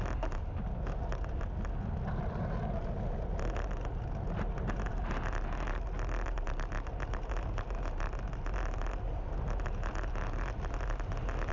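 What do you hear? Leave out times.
Wind rumbling over a bicycle-mounted GoPro's microphone while riding along a road, together with tyre and road noise.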